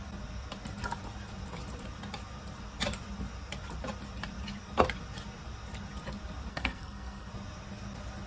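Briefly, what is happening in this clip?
Chicken braising in a stainless steel pot.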